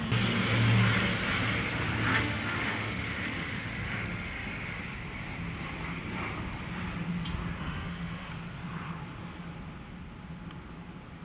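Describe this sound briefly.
Airplane flying over.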